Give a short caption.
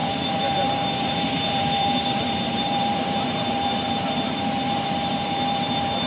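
Jet aircraft engine running steadily: a constant rushing noise with a high whine held at one pitch.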